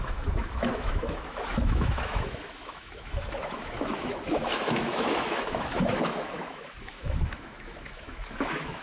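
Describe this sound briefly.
Wind gusting against the microphone in uneven low buffets, with water washing and hissing against shoreline rocks.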